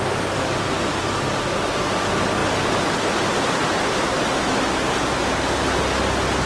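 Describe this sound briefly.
Steady rushing of fast-flowing mountain water, a waterfall or whitewater creek in a rocky gorge, with faint low tones swelling and fading underneath.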